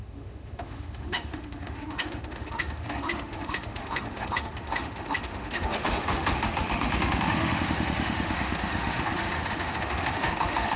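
Jiang Fa single-cylinder diesel engine running with a regular clatter that quickens. About five and a half seconds in it gets louder and busier as it is throttled up.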